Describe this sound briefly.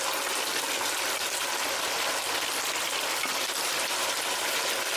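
Chicken and sauce frying in a wok, a steady sizzle of many small crackles and pops from a sauce cooked down until its oil has surfaced.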